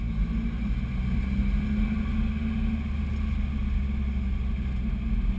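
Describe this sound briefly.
Vehicle engine droning under load as it climbs, heard from inside the cabin together with road noise.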